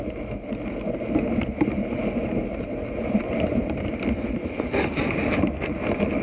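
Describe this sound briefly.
Dog sled and team moving through deep fresh snow while breaking trail.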